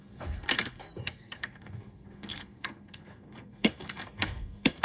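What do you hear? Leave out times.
Socket ratchet clicking in quick, irregular runs of strokes as the nut on a suspension arm link is turned, with occasional metallic clinks of the tools.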